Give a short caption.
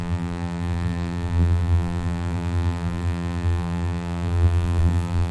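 Tugboat's diesel engine running steadily with a low drone as the tug pushes against a ship's bow.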